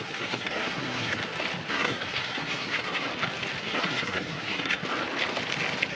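Bicycle rolling over a rough dirt trail: a steady rush of tyre noise with many small rattles and clicks, and wind noise on the microphone.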